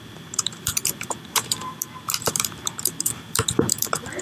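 Typing on a computer keyboard: irregular, quick keystroke clicks, starting about half a second in and coming faster near the end.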